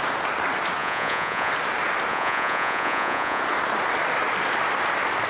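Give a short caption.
Audience applauding steadily, a dense patter of many hands clapping that slowly eases in level.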